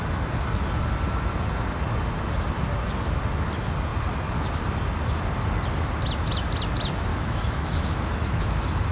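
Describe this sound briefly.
Steady low rumble and hiss of outdoor background noise.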